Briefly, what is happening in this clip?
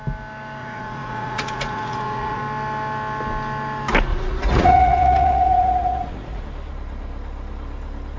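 Diamond DA40 Diamond Star's piston engine being started, heard from inside the cockpit.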